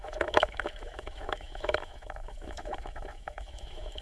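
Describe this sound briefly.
Seawater gurgling and sloshing, heard muffled through an underwater camera: a steady low rumble with irregular surges.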